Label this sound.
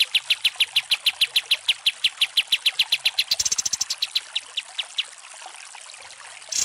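bulbul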